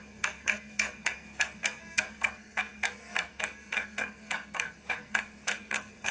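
A group clapping hands in a steady rhythm, about four sharp claps a second.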